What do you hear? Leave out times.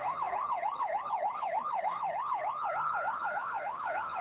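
Emergency vehicle sirens sounding together.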